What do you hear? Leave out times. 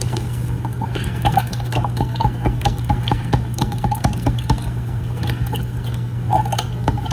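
Wooden stir stick clicking and scraping against the inside of a small glass jar as an oily glazing medium is stirred, a quick run of small ticks over a steady low hum.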